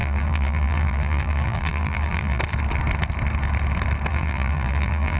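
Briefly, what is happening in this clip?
FunCub RC plane's motor and propeller running steadily as the model taxis on rough asphalt, heard from a camera on the airframe, with a low rumble underneath.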